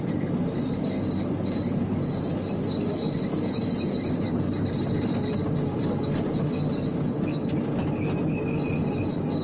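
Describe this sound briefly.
Crawler excavator travelling to pack down a rocky road: the diesel engine runs steadily under the high squeal and clanking of its steel tracks, heard from inside the cab.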